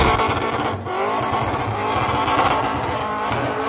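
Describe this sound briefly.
Supercharged burnout car's engine revving hard, rising and falling again and again, while its rear tyres spin in a smoky burnout.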